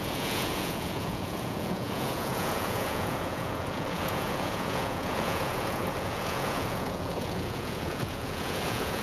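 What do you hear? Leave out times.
Tornado-driven high winds and heavy rain lashing a car, heard from inside: a loud, steady rushing noise that surges now and then.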